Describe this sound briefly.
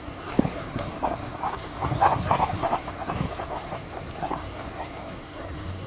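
Guinea pigs, a sow and her young pups, making faint short squeaks in quick runs, with light clicks of chewing on lettuce leaves.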